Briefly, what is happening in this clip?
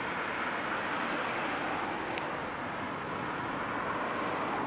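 Road traffic passing a junction.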